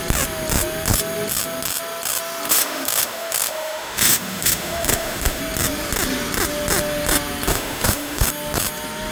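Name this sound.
MIG welder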